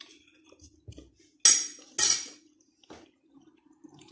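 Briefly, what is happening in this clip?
Small mouth clicks of someone chewing.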